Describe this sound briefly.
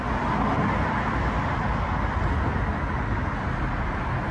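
Road traffic on a multi-lane city road.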